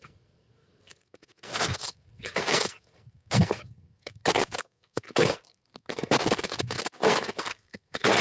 Sound effects > Human sounds and actions
Footsteps in snow. First part is recorded in deeper snow, second part is thinner, frosty snow. The recording contains continuous walking, running, slow individual steps (easier to cut), and also jumping/landing in snow. A few stumbles, slides are also recorded.
footsteps, running, snow, walking